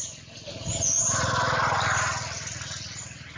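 Birds chirping in the background. About half a second in, a louder, low, rough noise swells for over a second and then fades.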